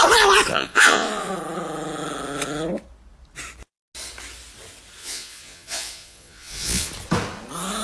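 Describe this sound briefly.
Small Chihuahua-type dog growling in long, wavering growls.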